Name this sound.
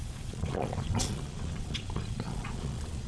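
drinking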